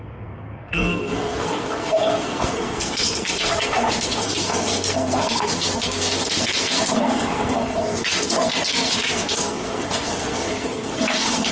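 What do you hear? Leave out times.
Shower running: water spraying from the showerhead and splashing onto hair and the tub.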